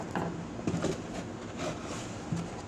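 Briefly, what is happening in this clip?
A cardboard toy box being opened by hand, with irregular scrapes, taps and clicks of the cardboard and crinkling of plastic packaging.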